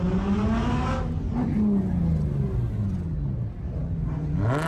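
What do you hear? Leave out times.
A car engine revving.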